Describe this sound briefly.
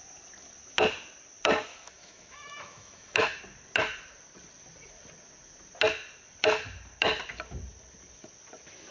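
Wooden mallet driving a chisel into a timber beam to cut a mortise.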